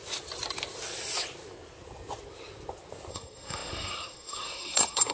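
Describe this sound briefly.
Hand work on a car's front wheel hub and driveshaft: metal clicks, knocks and rattling of parts and tools.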